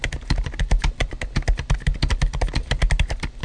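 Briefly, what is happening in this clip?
Mechanical keyboard typing.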